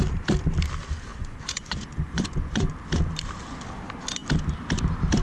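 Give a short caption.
Recoil pull-starter of an HPI Baja's ESP 30.5 cc two-stroke engine yanked over and over, rattling and clicking as the engine turns over without firing, because the car's ignition switch is still off.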